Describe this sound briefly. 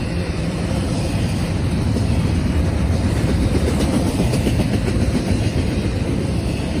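Double-stack intermodal freight train's well cars rolling past, a steady loud rumble of steel wheels on the rails.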